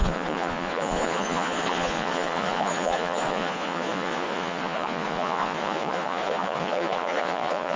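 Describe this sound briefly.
Shallow river flowing over a stony bed, a steady babble of running water.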